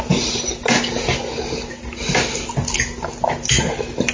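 Wet mouth sounds of eating juicy yellow honeydew melon off a spoon: soft chewing and smacking, with sharper smacks about a second in and again near the end.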